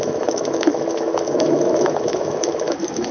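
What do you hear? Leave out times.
Underwater ambience heard through an action camera's waterproof housing: a constant fine crackling over a muffled, wavering low hum, with water swishing as the diver kicks down.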